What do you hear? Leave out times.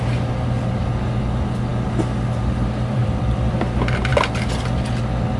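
A steady low hum.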